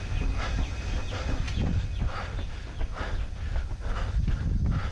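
A runner's footsteps slapping a concrete path in a steady rhythm, with hard breathing. Heavy low rumble of wind and jolting on a body-worn camera's microphone.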